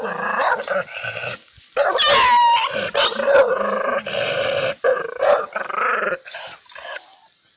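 A dog barking and growling angrily in long, rough volleys, with a high sliding yelp about two seconds in. The sound breaks into shorter bursts near the end and stops for the last second.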